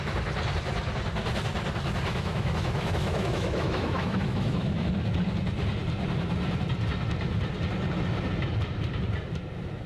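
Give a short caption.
A steam locomotive working hard past the lineside.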